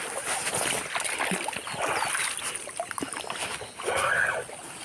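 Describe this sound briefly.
Irregular rustling, small knocks and light splashing from someone moving through flooded grass and water while handling a fishing rod, over a faint steady high hiss.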